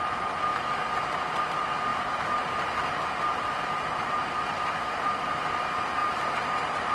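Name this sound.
model train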